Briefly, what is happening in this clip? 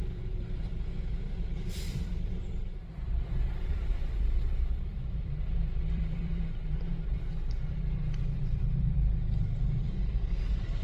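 Garbage truck and car engines running slowly in street traffic, a steady low rumble.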